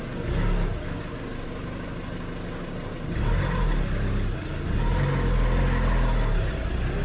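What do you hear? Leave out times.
Car engine running at low speed, heard from inside the cabin.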